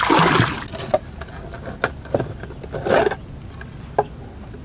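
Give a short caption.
Water being bailed out of a wooden boat with a plastic bowl.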